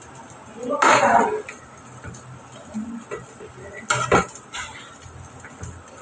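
A plastic spoon knocking and scraping against a metal cooking pot while cooked rice is turned over. There is one sharp knock about half a second in and two quicker knocks a little past the middle, with quiet stirring between.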